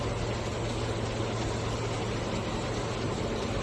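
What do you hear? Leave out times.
Steady hum and hiss of running cable-factory machinery.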